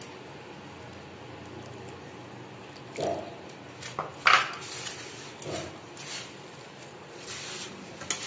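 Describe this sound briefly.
A hand mixing wheat flour and ground spinach paste in a steel plate: soft rubbing and scraping, broken by a few sharp metallic clinks against the plate.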